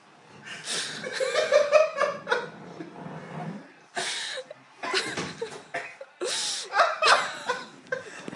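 Men laughing hard in uneven bursts, with a few sharp knocks among the laughter.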